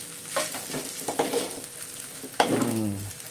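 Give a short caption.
Fried noodles with carrot sizzling in a wide wok as a spatula stirs and tosses them, with a steady hiss and a few sharp scrapes and knocks of the spatula on the pan.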